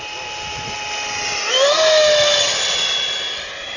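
Electric ducted fan of an RC Starfire jet (Vasafan 90 driven by a Typhoon 700-68 1500 kV motor) whining in flight. The whine jumps up in pitch about one and a half seconds in, is loudest about two seconds in, then slides down in pitch and fades as the jet passes.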